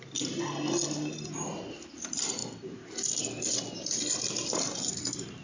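Dry kindling splints and small sticks rustling and snapping as they are handled and stacked by hand to build a fire, in irregular crackly bursts.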